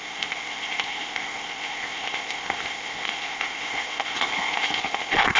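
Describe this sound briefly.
Muffled underwater sound through a GoPro Hero HD's waterproof housing: a faint hiss with scattered small clicks.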